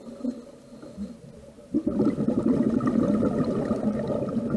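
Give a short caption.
Scuba diver breathing through a regulator underwater.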